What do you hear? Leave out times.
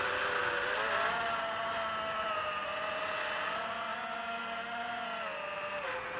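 FPV quadcopter's brushless motors whining as it flies.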